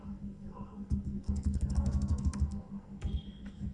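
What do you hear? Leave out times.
Typing on a computer keyboard.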